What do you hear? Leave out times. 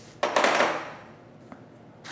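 Knocks and clanks from a fire-truck step assembly as its step casting is handled.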